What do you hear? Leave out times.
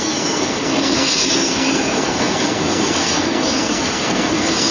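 Freight train of autorack cars rolling past, steel wheels on rail with high-pitched wheel squeal that comes and goes over the rumble.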